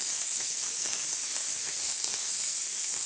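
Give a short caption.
Steady, loud hiss with a fine crackling texture, strongest high up and unchanging throughout.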